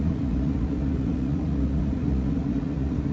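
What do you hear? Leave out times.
Steady low rumbling hum of a running machine.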